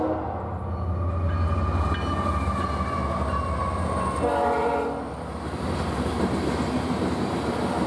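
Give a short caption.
Nathan K5HL five-chime air horn on a BNSF freight locomotive: one long blast.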